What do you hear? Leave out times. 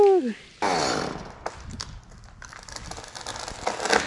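A falling Virginia pine.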